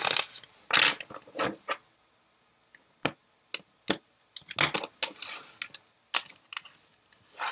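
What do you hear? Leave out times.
A deck of tarot cards being shuffled and handled.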